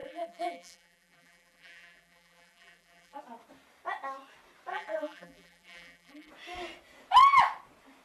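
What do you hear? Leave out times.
Children shrieking and screaming with laughter while play-wrestling.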